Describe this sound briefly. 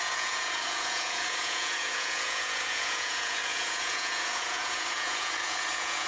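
Milwaukee M18 Fuel cordless hedge trimmer running steadily, its brushless motor whining and its reciprocating blades cutting through hedge foliage.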